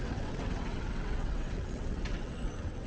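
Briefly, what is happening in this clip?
Slow traffic passing close on a narrow stone-paved street.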